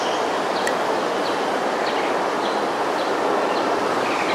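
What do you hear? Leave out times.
Outdoor ambience.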